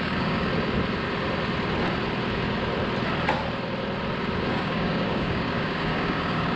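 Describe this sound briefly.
John Deere loader tractor's diesel engine running.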